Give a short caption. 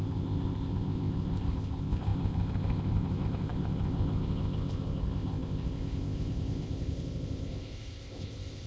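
2022 Dodge Challenger R/T's 5.7-litre HEMI V8, with Dynomax Race Bullet resonators in place of the stock mufflers and the resonators deleted, remote-started warm.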